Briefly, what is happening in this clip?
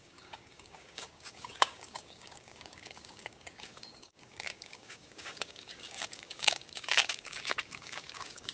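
Siberian husky chewing and crunching raw chicken.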